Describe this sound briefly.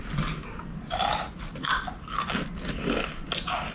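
Someone chewing Twisties, crunchy cheese-flavoured corn snacks, heard close up: a run of irregular crisp crunches.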